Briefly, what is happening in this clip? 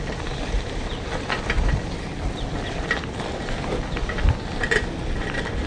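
Bicycle ride on a rough track: irregular clicks and rattles from the bike, with low thumps of wind or bumps on the camera microphone and a few short high chirps.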